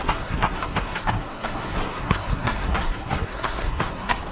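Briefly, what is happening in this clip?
Running footsteps on a dirt trail, a quick rhythm of footfalls, under a constant low rumble of wind and movement on a handheld camera's microphone.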